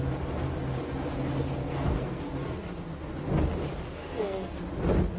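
Twin outboard engines of a 30-foot catamaran running steadily under way through rough seas, with wind and rushing water. Two louder thumps about three and five seconds in as the hull meets waves.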